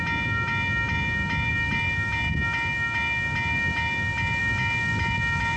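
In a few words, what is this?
crossing bell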